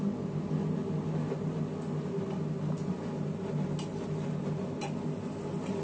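Steady electric hum of a kitchen appliance's motor, with two light clicks about a second apart near the middle.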